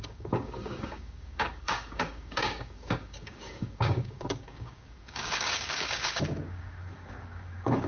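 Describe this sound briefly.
Clinks and knocks of pressed-steel toy truck parts and small hand tools being handled and fitted together on a wooden bench.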